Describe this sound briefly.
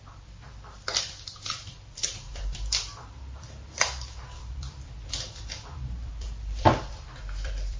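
Hands working rhinestone chain trim onto a thin foil-covered container: scattered light clicks, crinkles and rustles.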